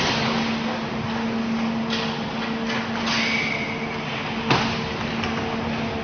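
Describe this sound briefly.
Inline roller hockey play: scattered clacks of sticks and puck and skate noise.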